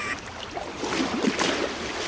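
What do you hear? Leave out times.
Water trickling and splashing, with scattered bird calls: short chirps and two fast high trills.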